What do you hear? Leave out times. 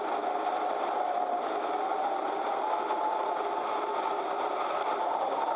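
Easyglider Pro RC glider's electric motor and propeller running in flight, heard from the onboard camera: a steady whine whose pitch drifts slowly up and down, over a constant rush of wind and airframe noise.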